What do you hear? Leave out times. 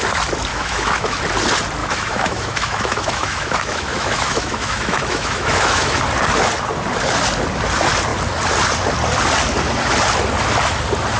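Floodwater sloshing and splashing with each step as someone wades along a flooded street.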